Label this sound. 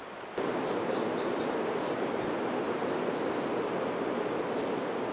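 rushing water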